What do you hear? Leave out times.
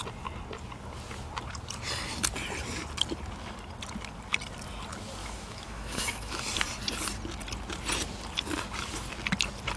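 Several people eating braised spicy seafood: wet chewing and slurping, with scattered light clicks of chopsticks on bowls and plates.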